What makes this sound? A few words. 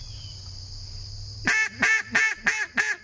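duck call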